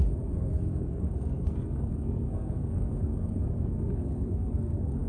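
Steady low rumble of a car's road and engine noise heard inside the cabin while driving, with a couple of faint ticks about a second and a half apart.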